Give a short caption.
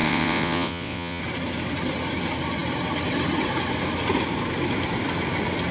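Kubota rice combine harvester working a rice crop, its diesel engine and threshing machinery running steadily under load.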